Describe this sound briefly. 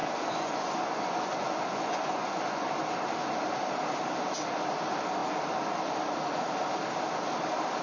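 Steady cabin noise inside a Boeing 747-400 in cruise, heard beside the wing. Its four GE CF6-80C2 turbofans and the airflow make an even rush with a low hum.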